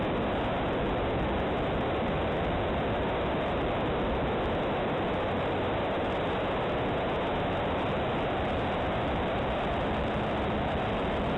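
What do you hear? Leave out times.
Steady rushing wind noise over the microphone of a camera mounted on an aircraft in flight.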